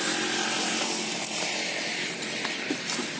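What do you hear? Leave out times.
Backpack electrofishing unit buzzing steadily while its electrode poles are in the water.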